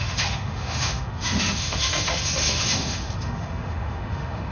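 A 5/16-inch fuel line rubbing and scraping against the car's underbody as it is worked and latched into place: irregular scraping strokes over a steady low hum.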